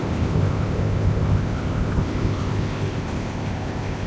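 Steady city-street traffic noise from passing motor vehicles.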